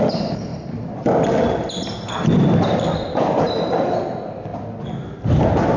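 Racquetball being struck and hitting the walls and floor of an enclosed court, each hit a sharp smack with an echo, about one a second, with short high squeaks of court shoes on the floor between hits.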